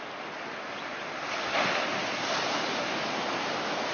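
Surf washing onto a sandy beach, a steady rush of breaking waves that grows louder about one and a half seconds in.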